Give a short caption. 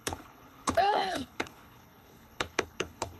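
Small plastic toy figures tapping and knocking on a wooden deck as they are hopped along by hand: a few single sharp taps.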